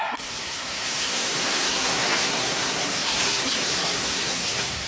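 Heavy rain driven by strong wind in a storm: a steady, dense hiss of noise that cuts in abruptly less than half a second in.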